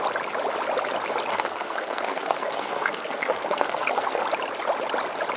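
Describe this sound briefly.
Aquarium water pouring and bubbling steadily, a dense, even splashing trickle.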